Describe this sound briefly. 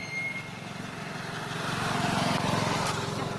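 A motor vehicle passing on the road.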